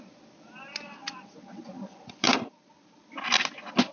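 Small scissors snipping through tape: two sharp cuts, a short loud snip about two and a half seconds in and a slightly longer one about a second later.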